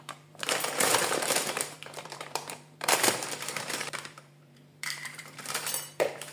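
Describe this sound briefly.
Plastic cake-mix bag crinkling as it is handled and emptied into a plastic mixing bowl, with scattered light knocks of things set down on the counter.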